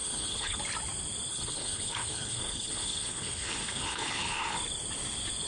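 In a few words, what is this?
insects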